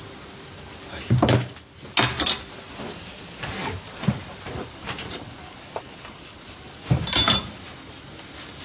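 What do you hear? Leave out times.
Kitchen work: scattered small clicks and clatters.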